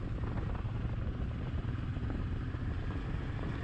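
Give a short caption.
Honda Transalp XL650V's V-twin engine running steadily under way, its pitch rising and falling, with road and wind noise.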